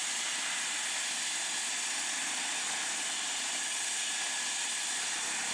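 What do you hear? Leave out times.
Eurocopter EC135 T2 helicopter's twin Turbomeca Arrius turboshaft engines running on the ground with the main rotor turning. The sound is loud and steady, with several high tones holding level throughout.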